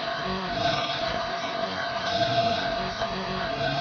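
Mother cat purring while her kittens nurse, over a steady electrical hum and hiss.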